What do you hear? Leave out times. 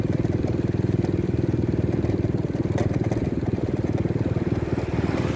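Motorcycle engine running steadily as it rides along a road, with wind and road noise.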